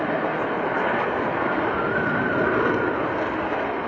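Jet noise from an F-22 Raptor's twin Pratt & Whitney F119 turbofans as it flies past, a steady rushing rumble with a faint whine in the middle.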